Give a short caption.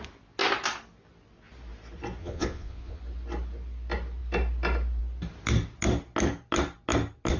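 Metal-on-metal scraping and clicking as a vintage blowtorch's valve body and threaded rod are worked by hand.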